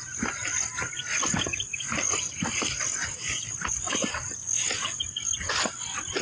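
Insects, crickets by their sound, chirring steadily at a high pitch, with irregular soft footsteps on grass and soil.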